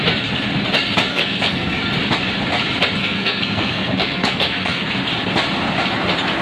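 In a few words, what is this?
train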